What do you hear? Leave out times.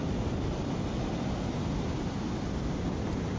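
Rough ocean surf breaking and washing up the beach, a steady rushing noise with wind on the microphone.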